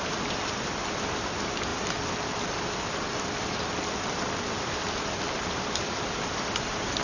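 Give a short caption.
Steady rain falling.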